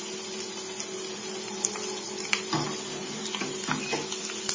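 Vadagam frying in hot oil in a small steel pan: a faint sizzle with several sharp clicks of a spoon against the pan, over a steady low hum.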